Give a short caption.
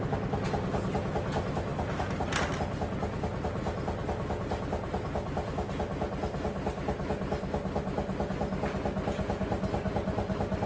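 A 120 HP Fairbanks Morse two-cylinder diesel engine running steadily with a rapid, even beat.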